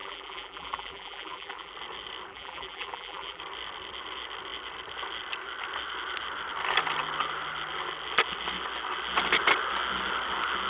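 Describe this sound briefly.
Steady wind and road noise on an action camera riding on a moving bicycle.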